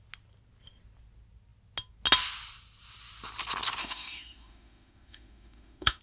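Screw cap being twisted off a bottle of sparkling water. A few small clicks, then a sharp crack about two seconds in as the seal breaks, then a hiss of escaping carbonation that fades over about two seconds. Another click comes at the end.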